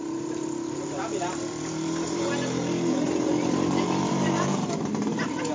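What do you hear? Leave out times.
Indistinct chatter of people gathered close by.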